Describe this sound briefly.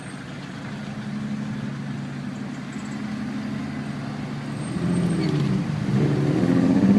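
City street traffic with engines running steadily.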